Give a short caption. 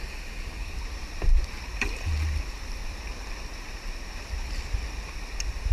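Paddle strokes and river water running around a Pyranha whitewater kayak.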